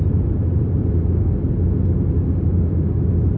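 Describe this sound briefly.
Steady low rumble of engine and airflow noise inside the cabin of an Airbus A321, heard from a window seat by the wing during the approach descent.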